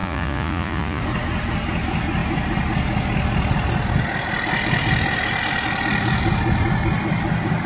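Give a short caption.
2018 Ford F-350 Super Duty dually's engine idling steadily.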